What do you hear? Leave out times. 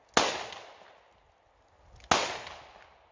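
Shots from Standard Manufacturing Thunderstruck S333 .22 WMR revolvers.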